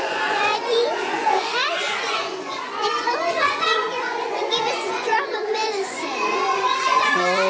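Many schoolchildren talking and shouting at once in a crowded classroom: a continuous din of overlapping young voices.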